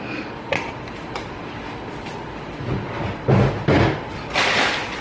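Kitchen handling knocks: a sharp click about half a second in, then two heavy knocks close together a little past halfway, like a cupboard door or a container set down hard.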